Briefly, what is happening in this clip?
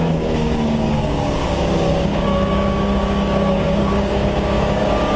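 Holden VT Commodore's V6 engine under race load, heard from inside the cabin, its revs rising and falling through gear changes.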